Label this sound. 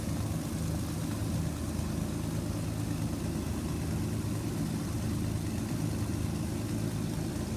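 aircraft engine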